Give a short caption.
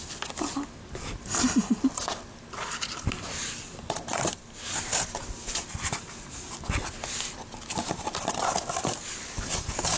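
A cat scrabbling inside a cardboard box: irregular scratching, scraping and sharp knocks of claws and paws on the cardboard as it swats at a toy through a gap in the box.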